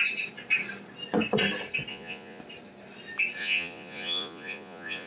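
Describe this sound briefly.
Small birds chirping and trilling in quick, overlapping calls, played through a television's speakers from a bird-feeder video.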